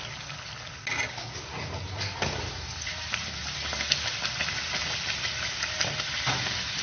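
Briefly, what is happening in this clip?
Bhatura dough deep-frying in hot oil in a kadai: a steady sizzle and crackle of bubbling oil, with a few sharp clicks.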